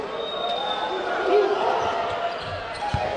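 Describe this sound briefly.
A basketball bounced a few times on a hardwood court, over the steady noise of an arena crowd.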